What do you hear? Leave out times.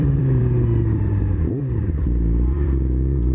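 A 2017 Yamaha R6's inline-four engine through an Akrapovič full titanium exhaust, heard from on the bike while riding.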